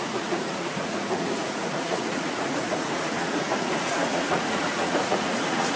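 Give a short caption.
Alluvial gold washing plant running.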